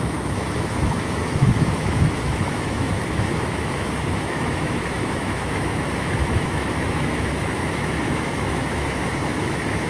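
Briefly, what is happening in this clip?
Water pouring over a low concrete spillway into a river.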